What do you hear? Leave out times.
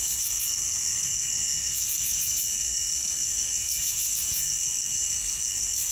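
Night insect chorus of crickets trilling steadily.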